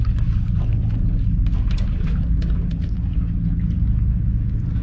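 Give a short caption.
Kitten eating wet cat food close up: many small, irregular wet chewing and smacking clicks over a steady low mechanical hum.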